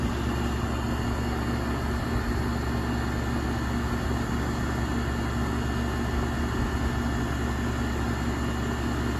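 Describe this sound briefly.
2001 York central air conditioner's outdoor condensing unit running: the condenser fan turning and the compressor running, a steady hum with a low drone underneath.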